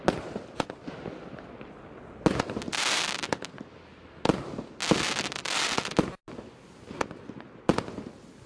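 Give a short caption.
A Вогнеграй SU 07-50 50-shot fireworks cake firing 20–40 mm calibre shots in quick succession.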